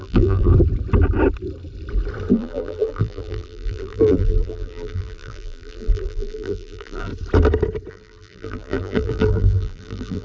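Muffled water sloshing and gurgling heard from under the water, with irregular low thumps from a diver moving about.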